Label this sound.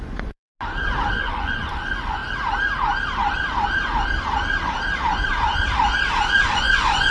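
siren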